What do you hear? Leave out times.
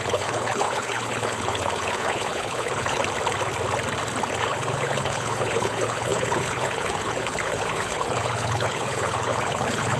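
Stream water flowing steadily, an even rushing wash with no breaks.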